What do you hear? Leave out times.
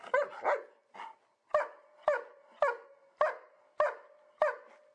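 German Shepherd dog giving a couple of wavering, warbling whine-like calls.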